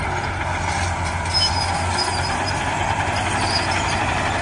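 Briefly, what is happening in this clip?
Diesel engines of heavy earthmoving machinery running steadily, a deep rumble that swells and eases several times.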